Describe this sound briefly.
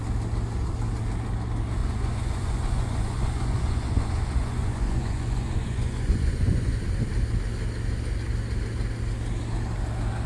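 Tractor-driven stationary threshing machine running steadily while threshing sorghum (jowar) heads: a constant low engine hum with an even rushing noise above it.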